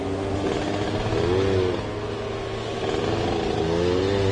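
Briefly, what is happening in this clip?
Moped's small two-stroke engine running under throttle on a dirt track, its pitch rising and falling with the throttle.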